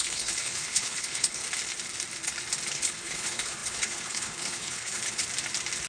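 Fried rice sizzling in a hot wok: a steady high hiss with scattered sharp crackles and pops. It cuts off suddenly near the end.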